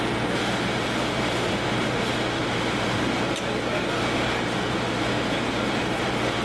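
A motor running steadily nearby, a continuous rumble with a low hum.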